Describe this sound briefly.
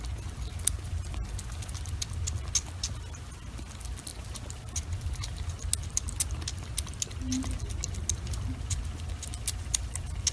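Kitten lapping milk from a metal spoon: faint, irregular wet clicks of its tongue, over a low steady hum.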